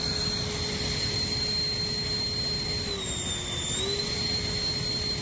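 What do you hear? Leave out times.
HSD 120 mm ten-blade electric ducted fan with a 52-size, roughly 640 kV motor, run on a 12S battery and held at high throttle for a static thrust test.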